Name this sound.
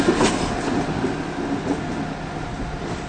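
diesel train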